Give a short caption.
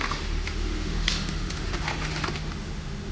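Ice cubes tipped from a plastic container into a blender jar, clattering and knocking against the jar and each other in many irregular clicks.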